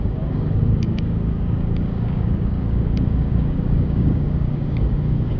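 Motorcycle engine running steadily, heard from the bike itself, with a few short high ticks.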